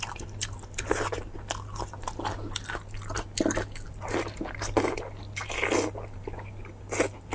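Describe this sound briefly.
Mouth sounds of someone biting and chewing soft braised pork intestine and trotter.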